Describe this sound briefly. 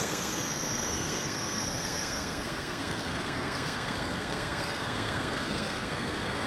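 Electric motor and propeller of an FPV Raptor model plane, picked up by its onboard action camera: a high whine over heavy rushing air.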